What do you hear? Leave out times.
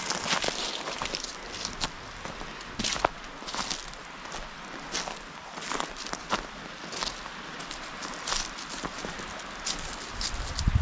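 Footsteps crunching through dry fallen leaves, an irregular run of crisp crackles and rustles.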